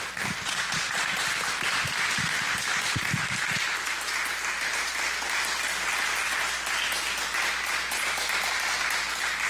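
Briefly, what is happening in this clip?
Audience applauding.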